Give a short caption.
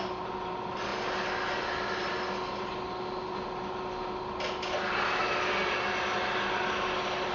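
Baxter robot's arm joint motors and gearboxes running as the arm swings through a move, a loud grinding noise over a steady hum that eases off briefly a few times as the motion changes.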